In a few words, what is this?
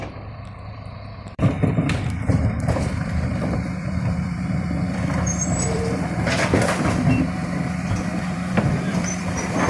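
refuse truck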